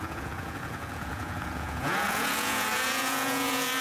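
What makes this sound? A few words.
snowmobile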